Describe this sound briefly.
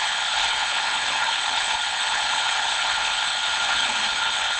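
Small electric motors and gearing of a 1962 toy excavator running in bursts as it moves its boom and grab bucket.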